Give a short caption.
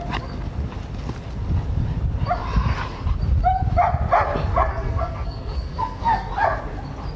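Dog barking in several runs of short, repeated barks spread through, with pauses between the runs.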